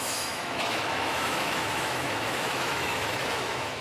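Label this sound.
rumble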